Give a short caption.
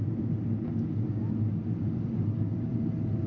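Steady cabin noise of a Boeing 777-200ER in flight, heard from a window seat: the deep rush of the GE90 engines and the airflow.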